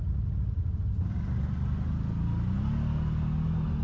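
CFMoto CForce 1000 ATV's V-twin engine revving as the quad pulls away up a muddy trail. The engine gets louder about a second in, and its pitch climbs and holds higher from about halfway through.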